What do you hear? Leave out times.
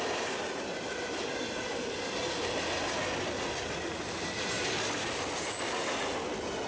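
Freight cars of a Norfolk Southern mixed freight train rolling past close by: steel wheels running over the rails in a steady, loud clatter, with a thin high squeal coming and going.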